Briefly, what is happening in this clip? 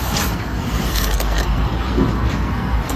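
Steady low microphone rumble under a faint hiss, with a few soft clicks.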